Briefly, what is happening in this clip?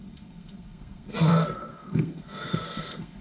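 Mostly quiet, with a few short handling noises and breaths as a dash cam and its windscreen mount are turned around by hand.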